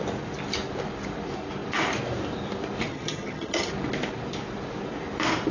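A few sharp clicks while eating salad with metal forks, the loudest about one and a half seconds in and again near the end, as the forks knock against the bowl and plate.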